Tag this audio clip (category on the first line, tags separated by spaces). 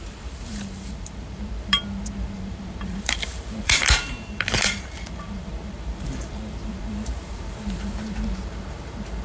Sound effects > Human sounds and actions
homework office stanpler staple work